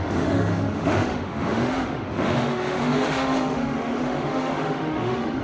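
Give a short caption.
A vehicle engine running and revving, its pitch rising and falling.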